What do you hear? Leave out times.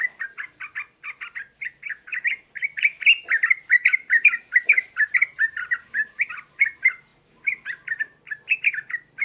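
Yellow-vented bulbul (trucukan) singing a fast, bubbling chatter of short notes in long unbroken runs, with a few brief pauses.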